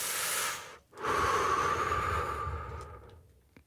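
A person taking a hit of smoke: a hissing breath of about a second, then a longer, rougher breath of about two seconds with a low rumble, fading out.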